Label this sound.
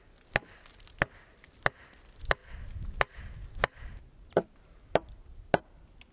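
woodworking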